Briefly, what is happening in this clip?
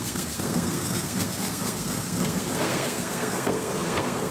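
Tap water pouring steadily into a stainless steel sink while abalone are scrubbed under the stream with a plastic brush, the bristles rubbing against the shells in a few rougher stretches.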